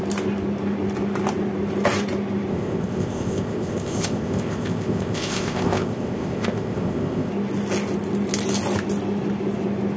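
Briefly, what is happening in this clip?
Hands peeling a ripe palmyra palm fruit: scattered soft tearing and pulling sounds as the skin and fibrous pulp are ripped away, over a steady low hum.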